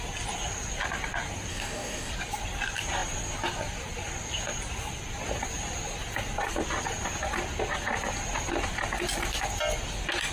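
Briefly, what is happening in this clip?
Light, scattered taps, clicks and rubs of hands pressing and seating a new cone in a 15-inch loudspeaker frame, over a steady faint high whine.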